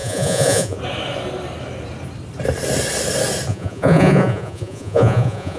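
A person breathing out hard in four rushing bursts, the third a short voiced grunt, straining while working a hair pick through tangled hair.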